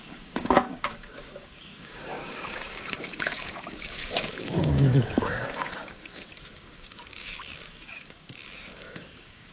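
Stream water splashing and sloshing as a hooked brook trout is fought at the surface and scooped into a landing net, with a few sharp clicks early on. A short wordless vocal sound comes about halfway through, the loudest moment.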